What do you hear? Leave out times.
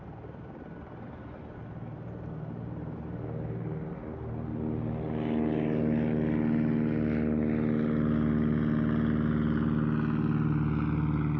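Single-engine propeller light aircraft flying past.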